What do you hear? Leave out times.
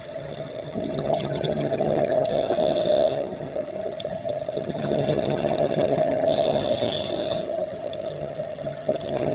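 Scuba diver breathing through a regulator underwater.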